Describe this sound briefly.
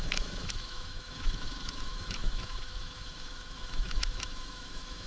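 Bajaj Pulsar RS200 motorcycle riding over a rough dirt track: its single-cylinder engine running under a fluctuating wind rumble on the microphone, with scattered clicks and knocks as the bike jolts over bumps.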